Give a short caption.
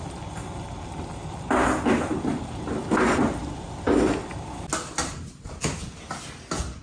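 Dishes or cookware being handled.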